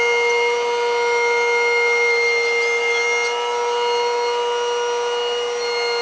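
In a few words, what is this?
skid steer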